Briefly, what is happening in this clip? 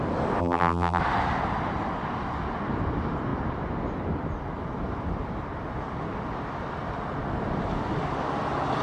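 Passing traffic on a dual carriageway.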